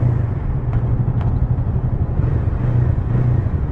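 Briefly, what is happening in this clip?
Yamaha MT-03's parallel-twin engine running under way, its pitch rising and falling several times as the bike accelerates and eases off.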